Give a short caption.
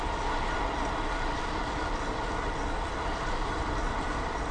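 Steady riding noise at speed.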